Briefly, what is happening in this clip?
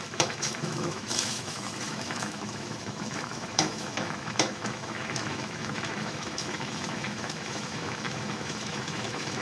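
Pan of fish-head and shrimp sinigang broth boiling hard, a steady bubbling.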